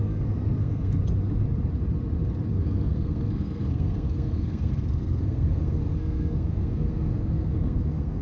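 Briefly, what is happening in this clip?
Car driving on a city road, heard from inside the cabin: steady low road and engine rumble.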